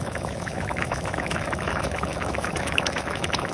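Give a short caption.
Curry broth bubbling at a simmer in a metal pan, with a spatula stirring through the liquid.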